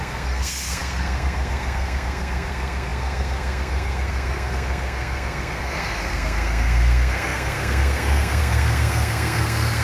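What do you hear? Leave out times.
JR Shikoku 1500 series diesel railcar running with a steady low engine hum.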